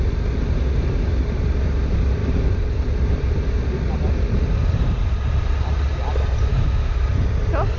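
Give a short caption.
Adventure motorcycle engines running as the bikes ride, under a heavy low wind rumble on the camera microphone.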